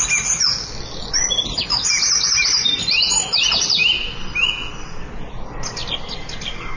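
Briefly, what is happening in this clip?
Several songbirds singing, a busy mix of short repeated whistled notes and fast high trills.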